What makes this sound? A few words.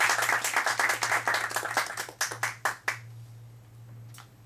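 applause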